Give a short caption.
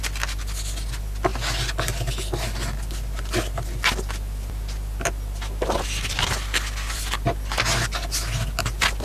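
Sheets of paper being handled and squared up by hand: scattered rustles, light taps and a few sharper knocks of paper on the work surface, over a steady low hum.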